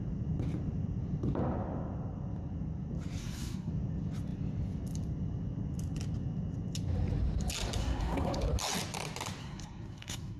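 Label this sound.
masking tape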